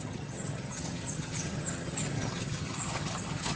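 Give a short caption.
Footsteps and rustling of plants and dry stalks brushing past a handheld camera, with irregular clicks and scuffs over a faint steady low hum.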